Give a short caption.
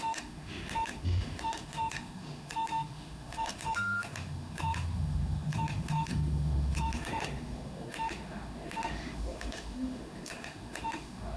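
Nokia 3590 keypad tones: a short beep with a faint key click at each press of the menu keys, in quick, uneven runs and pairs.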